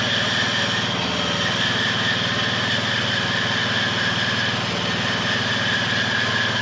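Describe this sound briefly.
Small stationary petrol engine running steadily, driving a homemade bandsaw. A higher whine rises and drops out in long stretches and sags a little in pitch at times as the blade cuts through wood.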